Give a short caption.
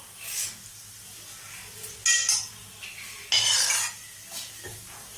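Steel spoon knocking and scraping against an aluminium kadai of hot oil as a gulab jamun is turned and lifted out, a handful of sharp clinks and one longer scrape, over a faint frying sizzle.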